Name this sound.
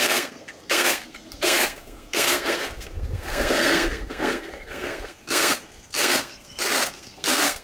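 chopping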